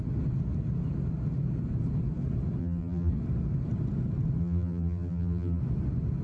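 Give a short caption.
Steady, loud cabin roar of an Airbus A330-300 on final approach, heard from a seat over the wing: its Rolls-Royce Trent 700 engines running at approach power, mixed with airflow rushing over the wing. There are no bumps or changes, and touchdown has not yet come.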